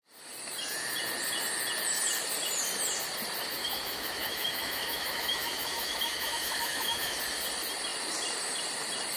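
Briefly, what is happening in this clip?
A steady chorus of insects chirping and trilling.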